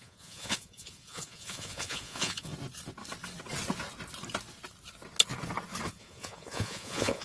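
Scattered clicks, taps and rustles of handling close to the microphone, irregular and without a steady rhythm, around a pizza box.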